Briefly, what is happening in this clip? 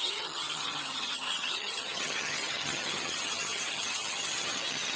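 Metabo angle grinder's electric motor switched on and running after a no-power repair.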